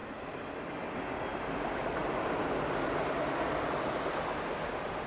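Freight train of autorack cars rolling past, a steady rush and rumble of steel wheels on rail that swells to its loudest midway and eases off toward the end.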